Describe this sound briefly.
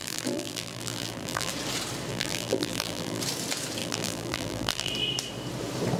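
Whole spices frying in hot oil in an iron kadai: dried red chillies, curry leaves, bay leaves, cinnamon and fennel sizzling and crackling steadily as the tempering fries.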